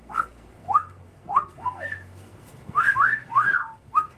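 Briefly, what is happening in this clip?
A person whistling a string of about a dozen short notes at an irregular pace, each swooping up in pitch and back down.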